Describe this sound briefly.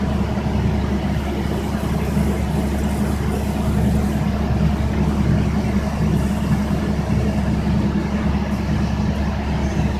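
Steady low mechanical hum with a constant background noise, unchanging throughout.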